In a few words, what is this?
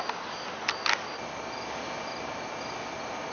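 cricket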